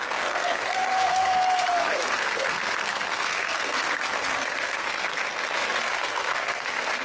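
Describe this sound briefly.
A large audience applauding steadily in a long ovation.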